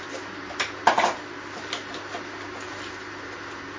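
Scissors snipping and a small plastic bag crinkling as it is cut and pulled open, with a cluster of sharp crinkles about a second in and a few lighter ones later. A steady low hum sits underneath.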